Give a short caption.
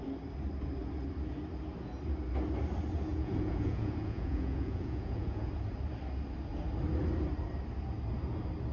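An MTR M-train electric multiple unit running at speed, heard from inside the car by the doors.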